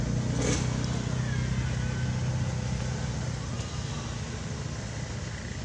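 A steady low engine-like drone, with a sharp knock about half a second in.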